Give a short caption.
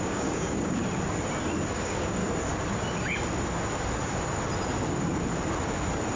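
Insects singing in a steady, high-pitched, unbroken drone.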